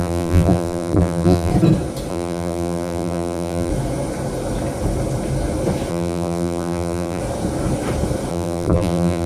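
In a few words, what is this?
water tap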